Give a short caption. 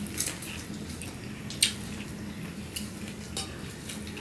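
Hands mixing rice and curry on plates while eating.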